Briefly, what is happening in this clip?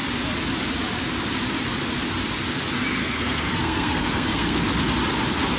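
Indoor water park ambience: a steady rush of running and splashing water from the slides and play structure.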